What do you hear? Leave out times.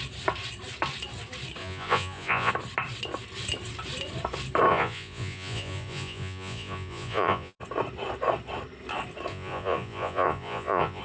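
Stone roller being rocked and rolled over a flat grinding stone (shil-nora), crushing garlic cloves and seeds into a wet paste.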